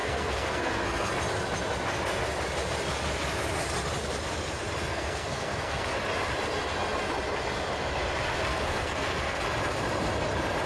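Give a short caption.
Loaded freight cars rolling past close by, a steady rumble of steel wheels on rail.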